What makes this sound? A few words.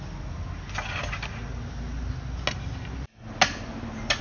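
machete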